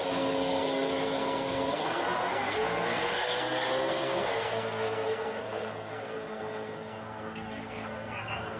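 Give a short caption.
Drag-racing cars' engines idling and revving at the starting line, several engine notes at once.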